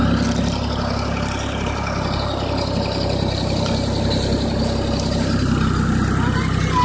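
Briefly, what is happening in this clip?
Ford 3000 tractor's three-cylinder engine running steadily under way, towing a trailer loaded with bales.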